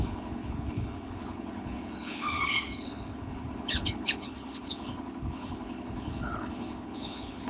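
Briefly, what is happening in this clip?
Two-day-old cockatoo chick giving faint, short high-pitched peeps while being hand-fed formula from a spoon.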